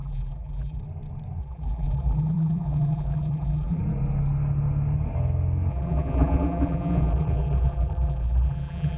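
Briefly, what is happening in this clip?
Small motorboat's engine running at low throttle.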